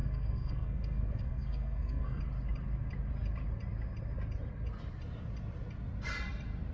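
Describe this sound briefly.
Steady low road and engine rumble heard inside a moving car's cabin.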